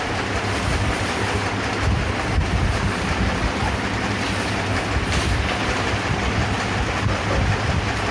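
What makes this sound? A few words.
blanket rustling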